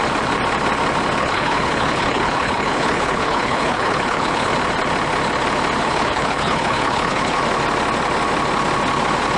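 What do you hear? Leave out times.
Heavy truck's diesel engine idling steadily, with a steady whine over it.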